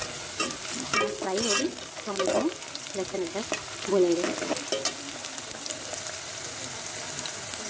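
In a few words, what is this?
frying onions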